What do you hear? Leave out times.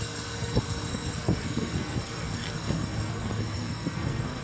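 Metra commuter train of stainless-steel bilevel gallery cars rolling past at close range as it pulls out.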